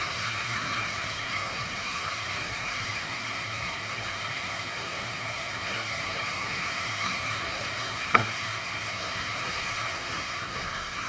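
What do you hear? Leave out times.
Steady rush of airflow over a wing-mounted camera on a glider in flight.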